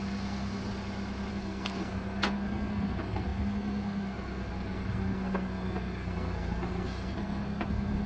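Backhoe loader's diesel engine running steadily while digging, with a few short knocks.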